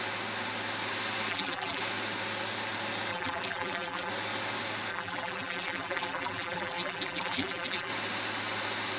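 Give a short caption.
Handheld propane torch burning steadily: a continuous, even hiss of the flame that does not change.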